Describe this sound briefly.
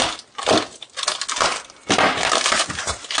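White plastic packing wrap being cut open and unfolded by hand, crinkling and rustling unevenly throughout.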